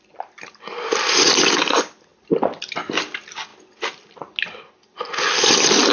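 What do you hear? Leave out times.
Close-miked eating of noodles. First comes a run of quick wet chewing and mouth clicks.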